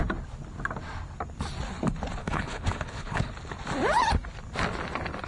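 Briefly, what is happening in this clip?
Clicks, knocks and rattles of gear being handled against a plastic kayak.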